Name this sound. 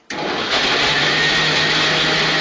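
blender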